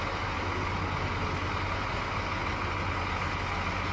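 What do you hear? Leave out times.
Large diesel bus engine idling steadily, a constant low hum.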